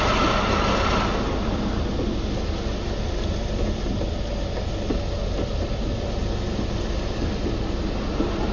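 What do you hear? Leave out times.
High-pressure water jets of a Futura SSA automatic car wash striking the car's glass and body, heard from inside the car over a steady low machine hum.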